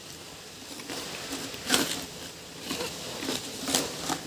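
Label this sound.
potato chips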